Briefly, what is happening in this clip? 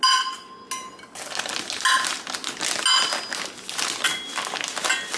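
Plastic bag of brown sugar crinkling and rustling as a metal measuring cup scoops and packs the sugar.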